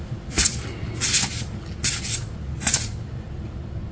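Trading cards being slid one past another while flipping through a freshly opened booster pack: a series of short, soft swishes of card stock rubbing on card stock.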